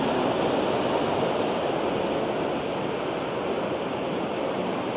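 Atlantic surf breaking and washing over black volcanic rocks along the shore, a steady rushing wash of water.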